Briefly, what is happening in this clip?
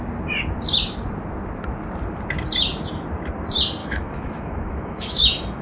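Small backyard birds chirping at a feeder in short, separate high notes at irregular intervals, picked up by a GoPro's built-in microphone over a steady background hiss.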